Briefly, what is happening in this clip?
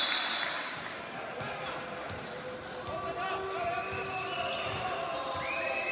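Indoor basketball game in a large echoing hall.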